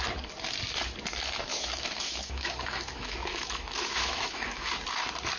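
Clear plastic bags holding Beyblade parts crinkling and rustling as they are handled, with scissors snipping one bag open near the end.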